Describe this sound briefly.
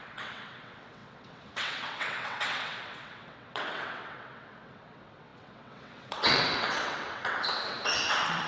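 Table tennis ball being struck back and forth between rackets and bouncing on the table.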